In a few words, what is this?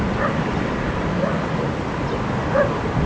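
dog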